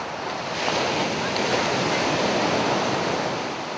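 Ocean surf breaking on a sandy beach: the wash swells about a second in, holds, then slowly fades away.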